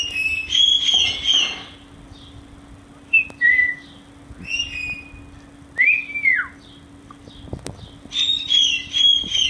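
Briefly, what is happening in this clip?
Short whistled notes traded between a person whistling and a bird calling back.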